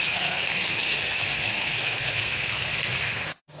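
Chicken pieces frying in hot oil in a wok: a steady sizzling hiss with fine crackles, which cuts off abruptly near the end.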